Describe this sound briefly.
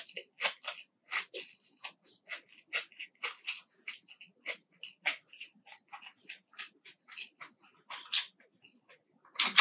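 Close-miked chewing of crisp fried breaded chicken nuggets: a steady run of sharp crunches.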